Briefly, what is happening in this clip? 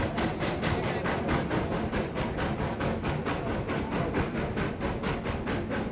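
Steam locomotive on the Georgetown Loop Railroad working uphill.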